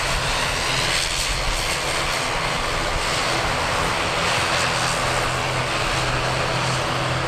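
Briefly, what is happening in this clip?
Airliner engines running steadily with several fixed tones.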